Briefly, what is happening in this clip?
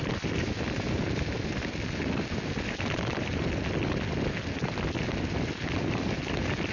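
Kick scooter's knobby tyres rolling fast over a wet gravel roadbase, a steady rumble with grit crackling and small ticks, while wind buffets the microphone.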